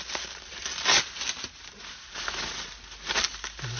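Plastic bubble wrap being handled and pulled apart, crinkling and rustling in irregular bursts. The loudest bursts come about a second in and again near the end.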